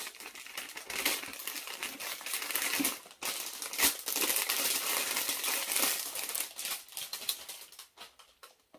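Clear plastic packaging bag crinkling and rustling as a zippered stethoscope case is worked out of it, a dense crackle of small clicks that thins out over the last second or two.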